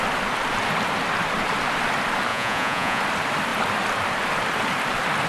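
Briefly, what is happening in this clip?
Mountain river in winter flowing: a steady, even rush of running water with no breaks or changes.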